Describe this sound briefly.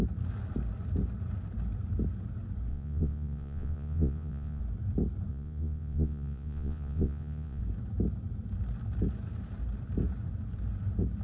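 Gusty storm wind from a hurricane squall buffeting the microphone as a heavy, steady low rumble.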